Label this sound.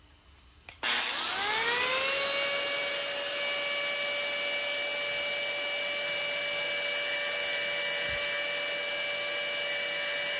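rotary tool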